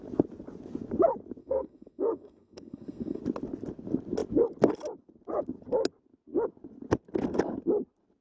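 Bear-hunting hound barking over and over in short, loud barks, roughly one every half second to a second, with sharp clicks and rustling from movement through the brush between them.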